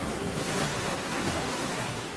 Whitby, UK - Rising tide ...
Incoming tide ... open lavaliers on t bar fastened to fishing landing net pole ...